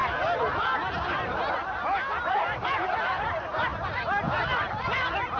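A large crowd shouting and hollering together, many voices overlapping in a continuous clamour.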